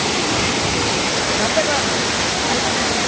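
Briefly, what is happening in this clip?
Waterfall pouring over rocks: a steady, unbroken rush of water.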